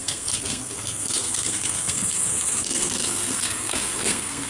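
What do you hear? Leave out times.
Model railway passenger train running past, its wheels clicking and rattling over the rail joints and points.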